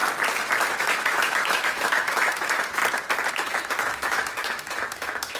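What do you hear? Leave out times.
Audience applauding.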